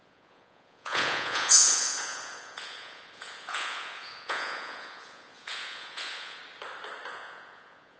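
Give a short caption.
Table tennis ball clicking back and forth off the table and rubber-faced bats in two rallies, each hit a sharp tick with a short high ping.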